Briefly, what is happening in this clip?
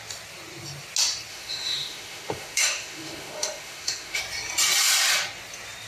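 A ceramic cake plate and the cake on it being handled on a tabletop: a few sharp clicks and smaller taps.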